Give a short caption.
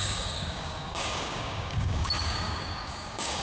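Badminton rally.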